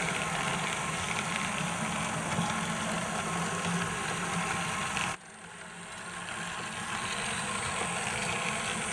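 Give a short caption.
Märklin H0 model of an SNCB Series 28 electric locomotive running on model track: a steady hum from its motor and the rolling of its wheels on the rails, with a faint chirp in the running noise.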